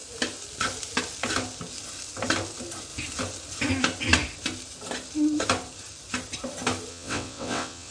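Chopped cluster beans being stirred with a spatula in a hot pan over a light sizzle, the spatula scraping and knocking against the pan in repeated, irregular strokes as spice powders are mixed into the frying beans.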